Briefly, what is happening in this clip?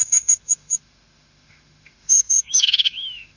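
Small songbirds calling and singing.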